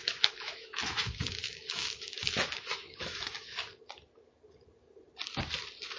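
Paper rustling and crinkling as sheets are handled and shuffled, in quick irregular crackles that pause about three and a half seconds in and start again near the end.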